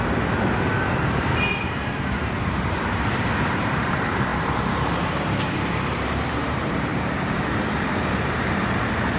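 Steady road traffic noise from cars and other vehicles passing on a nearby road.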